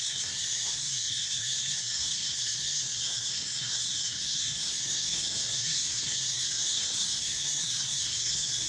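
A steady, high-pitched insect chorus, with a few faint short squeaks about one and a half and three and a half seconds in.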